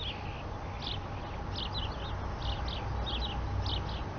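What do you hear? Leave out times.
Songbirds chirping over and over, with a faint low rumble and steady hum from a distant electric freight train approaching.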